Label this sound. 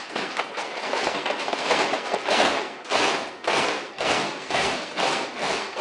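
applause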